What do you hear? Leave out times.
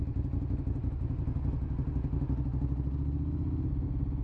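Ducati Monster 1100 EVO's air-cooled L-twin, fitted with a Termignoni exhaust, running steadily under way.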